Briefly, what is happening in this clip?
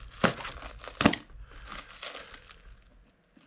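Clear plastic stretch wrap crinkling and tearing as it is cut with a small blade and pulled by hand.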